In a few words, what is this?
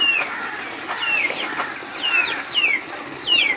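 bird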